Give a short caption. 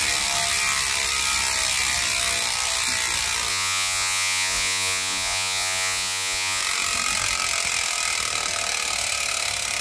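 Rear-wheel freehub pawls ratcheting as the bike's rear wheel freewheels. A fast, continuous run of clicks slows into separate clicks spaced further and further apart.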